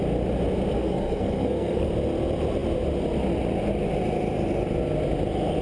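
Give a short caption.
Go-kart engine running hard at racing speed, its pitch rising and falling over and over as the throttle comes on and off through the corners.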